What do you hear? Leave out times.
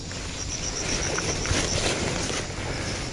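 Footsteps and rustling of ferns and leaves as someone pushes through thick forest undergrowth, with scattered twig snaps and cracks.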